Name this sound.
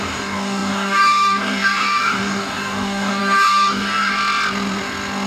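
CNC mill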